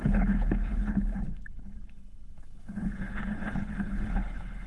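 Sabot sailing dinghy's hull scraping and grinding over a rocky shore as the boat is shifted, in two long loud stretches with a short pause about two seconds in.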